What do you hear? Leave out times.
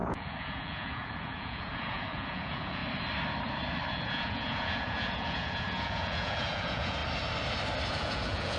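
Boeing 747 Dreamlifter's four turbofan engines on landing approach, flying past low with landing gear down.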